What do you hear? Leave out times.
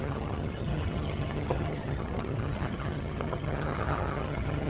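Rushing wind noise and rumble of a mountain bike ride on a dirt trail.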